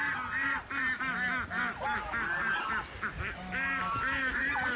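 Domestic turkeys calling: a steady run of short, arching yelping notes, several a second.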